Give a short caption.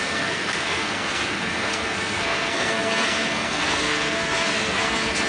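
Fully automatic horizontal hydraulic baler running: a loud, steady machine noise with an even hum from its hydraulic power unit and motor.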